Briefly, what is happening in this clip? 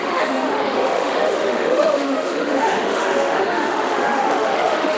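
A congregation of many people chatting and greeting one another at once in a large hall: a steady hubbub of overlapping voices, with no single voice standing out.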